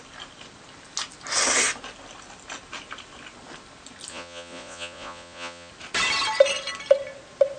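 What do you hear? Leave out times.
Close-up eating sounds of spicy cold noodles: four loud slurps of noodles, with wet chewing and small chopstick clicks between them.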